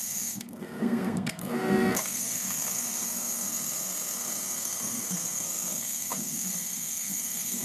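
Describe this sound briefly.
Automatic CNC pattern sewing machine stitching steadily along a template, with a constant high hiss.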